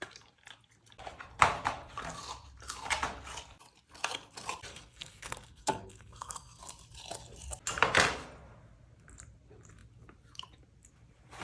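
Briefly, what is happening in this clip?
A puppy chewing and crunching its food from a stainless steel bowl in quick, irregular bites.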